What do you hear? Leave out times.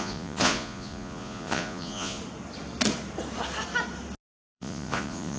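Beach tennis paddle striking the ball again and again, a string of sharp hits, about seven in all.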